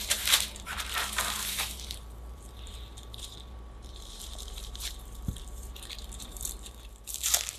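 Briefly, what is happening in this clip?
Plastic cling film crinkling as hands press and fold it around a block of dough, in two spells of rustling.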